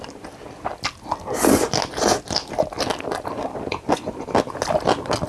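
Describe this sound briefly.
Close-miked eating sounds of a person eating Jjapaghetti with fried eggs: continual wet chewing, biting and crunching.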